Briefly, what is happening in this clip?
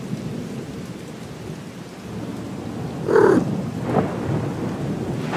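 Steady rain with a low rumble of thunder.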